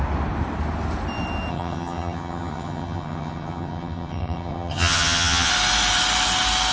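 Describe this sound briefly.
Low rumble of road traffic.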